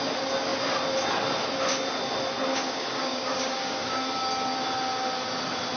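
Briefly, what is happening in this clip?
Z 6300 electric multiple unit heard from inside the passenger car while running.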